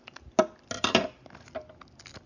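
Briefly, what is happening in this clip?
Small cardboard die-cast toy-car box being handled and opened by hand: scattered taps, clicks and rustles of cardboard, with some tearing of the box's seal.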